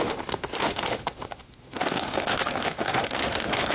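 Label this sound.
plastic bag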